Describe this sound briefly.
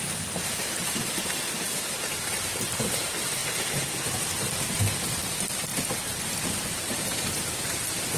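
Steady rain falling on a leafy forest canopy: an even hiss of drops, with now and then a single louder drip.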